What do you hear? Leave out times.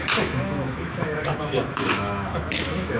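Voices talking and calling on a baseball field, with four sharp clicks scattered through.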